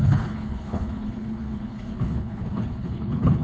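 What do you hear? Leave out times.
Dennis Eagle refuse collection lorry running stationary with a steady low hum and rumble, while bins are emptied at the rear. Occasional short knocks and clunks sound over it.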